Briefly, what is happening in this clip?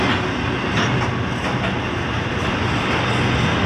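Double-stack intermodal freight cars rolling past: a steady rumble of steel wheels on rail with a few clanks.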